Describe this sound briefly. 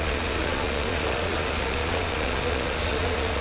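A vehicle engine idling steadily: a constant low drone.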